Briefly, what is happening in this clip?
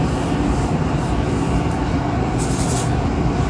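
Paintbrush bristles scratching and scrubbing over watercolour paper.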